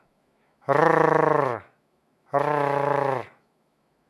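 A man imitating a cicada chorus with his voice: long, rough rolled-R trills, each about a second long with short silent gaps between. One trill ends just at the start, and two more follow.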